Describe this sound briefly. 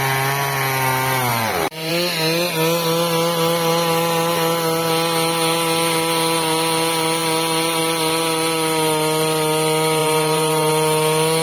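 Two-stroke chainsaw at full throttle ripping a log lengthwise, the engine pitch sagging and recovering several times as the chain bogs in the cut.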